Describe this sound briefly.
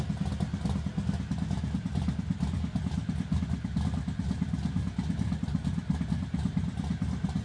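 1968 Plymouth Road Runner V8 idling through a really loud exhaust: a steady, low, rapidly pulsing rumble.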